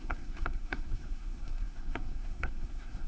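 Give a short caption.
Onboard sound of a HobbyZone Super Cub RC plane taking off from packed snow: a steady low rumble of wind and propeller on the plane-mounted camera.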